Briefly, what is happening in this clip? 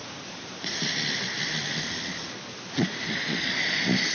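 A Corgi snoring in deep sleep: two long, faint hissing snore breaths.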